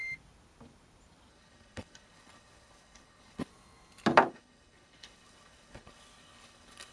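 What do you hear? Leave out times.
Electric motors of a radio-controlled Tonka Cranemaster toy crane running in bursts.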